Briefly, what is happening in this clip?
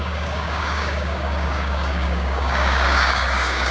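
Bombardier Dash 8-100 twin turboprop landing and rolling out, its engines and propellers running with a steady low hum.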